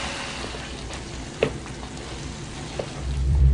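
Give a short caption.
Tomatoes sizzling and being stirred with a wooden spoon in a frying pan.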